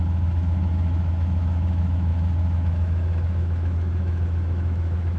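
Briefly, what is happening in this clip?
2006 Freightliner Classic semi truck's diesel engine idling with a steady, deep, even drone.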